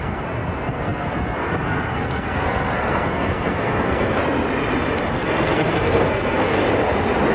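Boeing 777 twin turbofan jet engines on final approach, gear down: a steady jet rumble that grows gradually louder as the airliner nears.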